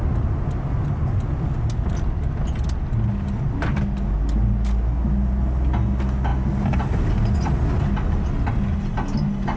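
An engine running steadily with a low rumble, with scattered sharp clicks and rattles over it.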